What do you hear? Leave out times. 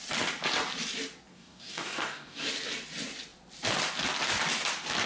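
Clear plastic bag crinkling and rustling in bursts as raw chicken wings are dropped into it and the bag is handled.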